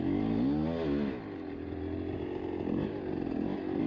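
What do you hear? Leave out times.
Two-stroke enduro dirt bike engine revving up and down again and again in short blips.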